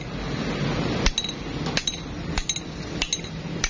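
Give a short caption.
Heavy hammer striking a welded steel bar: about seven sharp metallic clinks, each with a short ring.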